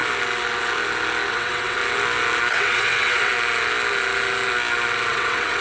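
Dremel rotary tool spinning a felt polishing wheel against a 1215 steel socket, polishing it with compound: a steady whine that wavers slightly in pitch as the work is pressed on, with one brief click about two and a half seconds in. It cuts off suddenly at the very end.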